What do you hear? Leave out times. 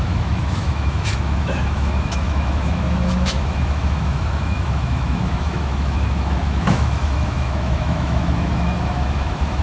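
A steady low mechanical hum with a thin steady high tone over it, broken by a few sharp clicks.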